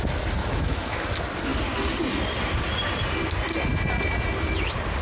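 City street traffic noise heard from a moving electric bike, with a dense, uneven low rumble throughout. A few sharp clicks and a faint, brief high tone come about three and a half seconds in.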